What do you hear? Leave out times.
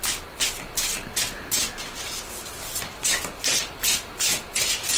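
A deck of oracle cards being shuffled by hand.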